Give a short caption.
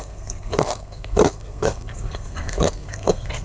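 A person chewing crunchy food close to the microphone.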